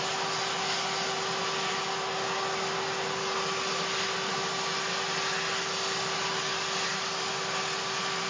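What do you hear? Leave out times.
Marine One, a Sikorsky VH-3D helicopter, running on the ground with its twin turboshaft engines. The sound is a steady, unchanging turbine whine and hum over a loud rushing noise.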